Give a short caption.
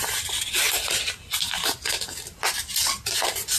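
Folded paper slip being unfolded and flattened by hand: faint, irregular paper crackles and crinkles.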